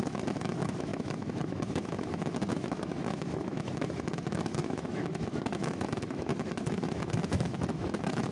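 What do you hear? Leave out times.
Dense aerial fireworks barrage: many shell bursts and crackles following so closely that they merge into a continuous rumble, with sharp bangs standing out.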